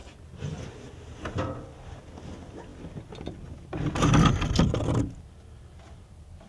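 A rifle being pulled down off a wooden overhead rack: a scraping slide lasting just over a second, about four seconds in, with lighter knocks and rustles of handling before it.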